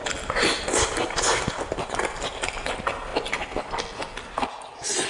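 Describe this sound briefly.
Close-miked chewing and biting: a person chewing a mouthful of food with many short mouth clicks.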